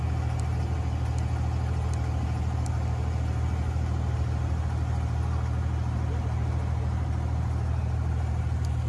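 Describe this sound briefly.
Abra water taxi's diesel engine running steadily, a loud, even low drone heard from aboard the boat.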